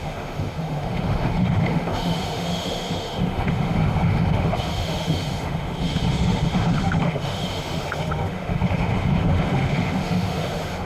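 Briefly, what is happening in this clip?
Scuba diver breathing through a regulator underwater.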